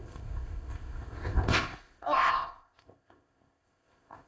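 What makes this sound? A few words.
firecracker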